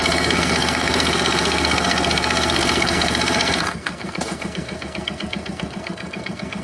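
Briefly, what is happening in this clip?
Honda Motra CT50's small single-cylinder four-stroke engine running steadily at raised revs.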